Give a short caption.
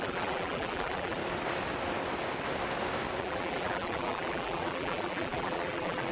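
Twin brushless electric motors and propellers of a Multiplex TwinStar II RC plane running steadily in flight, as two steady whining tones, under heavy wind rush over the plane's onboard camera microphone.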